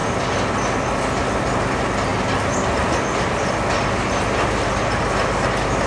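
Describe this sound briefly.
Wood-Mizer sawmill and its support machinery running steadily.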